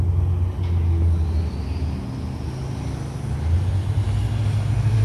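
Low rumble of a motor vehicle running, with a faint whine that rises slowly in pitch over a few seconds.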